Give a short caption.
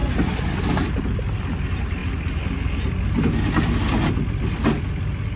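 Rollback tow truck's engine running steadily.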